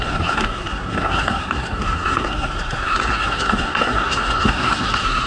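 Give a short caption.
Wheelchair rolling along a paved path: a steady high whine throughout, with frequent small rattles and knocks as it goes over the surface.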